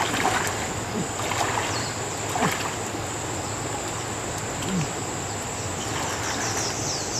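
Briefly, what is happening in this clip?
Splashing in shallow muddy water as a person wades and grabs fish by hand, in irregular bursts.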